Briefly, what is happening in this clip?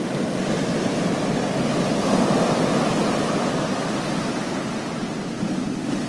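Ocean surf breaking and washing up a sandy beach.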